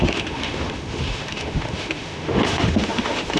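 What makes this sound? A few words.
fish splash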